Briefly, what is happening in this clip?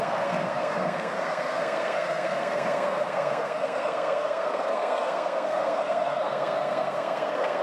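Large basketball crowd cheering in a packed indoor arena: a loud, steady wall of many voices with no let-up.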